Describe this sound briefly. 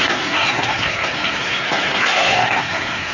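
A metal spatula stirring thick chicken curry gravy in a wok, with a few wet scraping strokes over a steady hiss.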